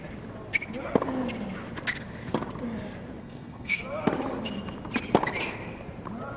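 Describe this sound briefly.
Tennis rally on a hard court.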